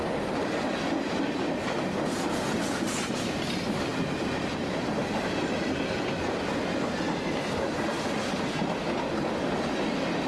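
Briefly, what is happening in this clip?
Freight train passing close by behind two EMD diesel locomotives.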